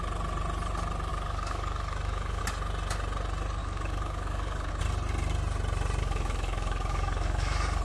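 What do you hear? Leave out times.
Swaraj 744 FE tractor's three-cylinder diesel engine running steadily under load while pulling a nine-tine cultivator through the soil.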